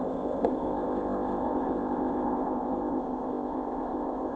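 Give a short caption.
Steady, heavily distorted rumble of vehicle engines idling.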